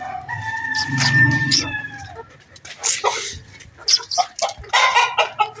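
A rooster crows once, about two seconds long, then chickens give several loud, harsh squawks, the loudest about five seconds in.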